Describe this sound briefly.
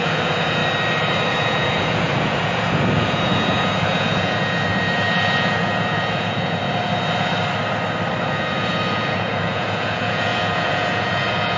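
Case IH 620 Quadtrac's big six-cylinder diesel engine working under load, towing a strip-till bar, with a steady high whine over the engine noise.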